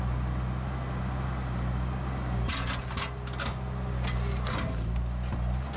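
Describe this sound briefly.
ASV compact track loader's diesel engine running steadily while it works logs with its forks. Repeated sharp knocks and clatters sound over the engine as logs and steel bang together.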